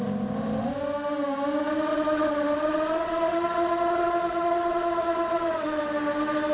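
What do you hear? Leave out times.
Brushless motors and 5-inch props of a ZMR250 FPV racing quadcopter (T-Motor 1806 2300 kV on 4S) whining in flight, heard from the onboard camera.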